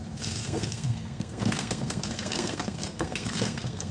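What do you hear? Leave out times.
Minced garlic frying in hot oil in a stainless-steel pot: irregular crackles and pops, with occasional sharper clicks of utensils against metal.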